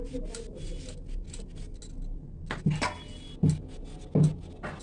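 A wooden rolling pin rolling bhatura dough on a round rolling board (chakla-belan): a faint scratchy rolling sound, then, from a little over halfway, several short irregular knocks of the pin and board.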